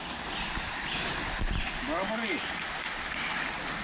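A single short low thump about one and a half seconds in, over faint rustling and a few light ticks.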